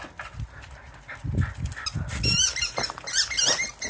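Dog chewing a squeaky toy: a quick run of high squeaks, several a second, starting about halfway in.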